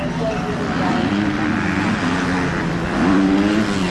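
Racing motorcycle engines revving hard on a dirt track, their pitch rising and falling through gear changes, with a sharp climb in revs about three seconds in.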